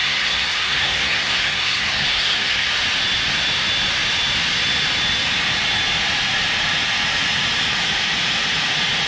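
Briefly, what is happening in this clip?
Jet engines of a Blue Angels two-seat F/A-18 Hornet running at taxi power, heard inside the cockpit as a steady loud hiss with a thin high whine.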